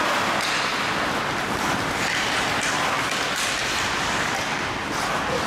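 Crowd noise at an ice hockey game: many spectators' voices blending into a steady din.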